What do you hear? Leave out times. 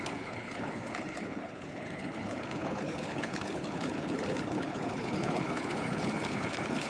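Battery-powered John Deere Gator ride-on toy driving over asphalt: plastic wheels rolling and grinding on the pavement, with a steady electric-motor whine.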